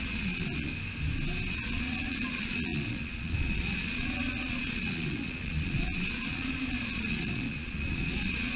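DMG Mori DMU 65 monoBlock five-axis machining centre milling aluminium under flood coolant: a steady high-pitched cutting whine over coolant spray hiss, with a lower whine that rises and falls in pitch about every second and a half as the cut sweeps back and forth.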